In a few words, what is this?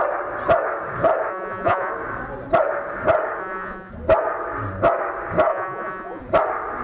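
dog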